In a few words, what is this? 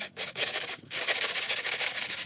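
sanding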